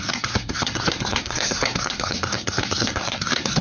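A deck of tarot cards shuffled by hand: a rapid, uneven run of crisp card clicks and riffles.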